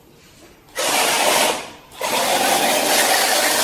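Small electric gear motors of a homemade radio-controlled robot car whirring in two bursts as it drives: a short run about a second in, then a longer one starting just after two seconds.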